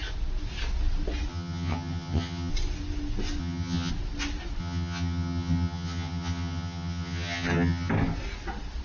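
Two thumps half a second apart near the end, as a plywood floor panel is picked up and handled. Before them there is faint room noise with a low steady hum and scattered light clicks.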